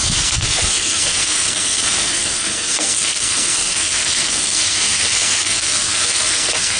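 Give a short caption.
Whole koi fish (climbing perch) sizzling as they shallow-fry in hot oil in an aluminium kadai, with a metal spatula scraping and tapping now and then as they are turned.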